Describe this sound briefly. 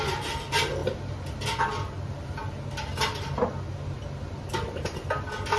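Glass pint canning jars clinking against one another and the metal rack as they are set down into a half-filled water bath canner, with water sloshing. The clinks come irregularly and ring briefly.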